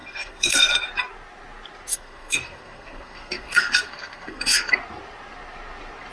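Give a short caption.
Knife and fork clinking and scraping against a dinner plate while cutting up sausage and potatoes.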